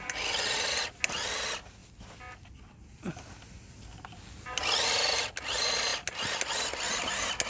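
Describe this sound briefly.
Electric motor and gearbox of a WPL 1/10 Suzuki Carry RC truck whining in about seven bursts of throttle, the pitch climbing each time the motor spins up. The rear-wheel-drive truck is struggling for grip in snow.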